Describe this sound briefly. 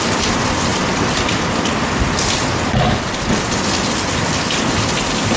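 Steady heavy rain falling on a concrete court.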